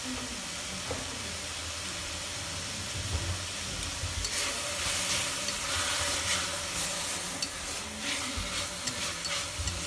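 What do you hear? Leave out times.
Beef and dried radish strips sizzling in a stainless steel pot as they are stir-fried with chopsticks.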